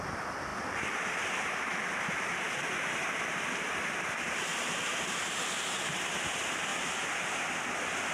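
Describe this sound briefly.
Stream water pouring over rocks in small waterfalls and cascades: a steady, loud rushing.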